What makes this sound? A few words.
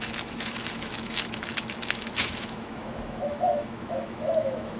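dove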